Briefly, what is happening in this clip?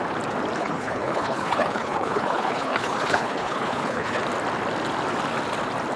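Ocean surf washing ashore.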